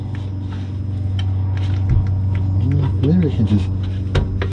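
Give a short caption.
Light clicks and rubs of a steel sway bar being handled and pressed up against a car's rear axle beam, over a steady low hum.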